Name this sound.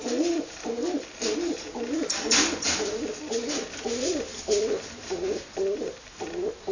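pigeon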